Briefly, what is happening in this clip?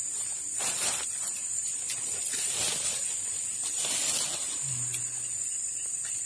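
Steady high chirring of insects from the swamp vegetation.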